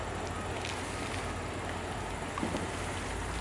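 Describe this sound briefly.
Steady outdoor rumble and hiss.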